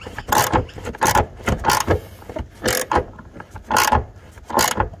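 Ratchet wrench with a 14 mm socket backing out a long bolt, the pawl clicking in short irregular strokes about one or two a second. The bolt turns stiffly, held by blue threadlocker down to its last threads.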